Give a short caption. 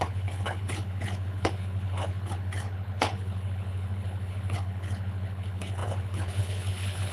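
A steel spatula scraping and knocking against a kadai while potatoes and spinach are stirred and fried.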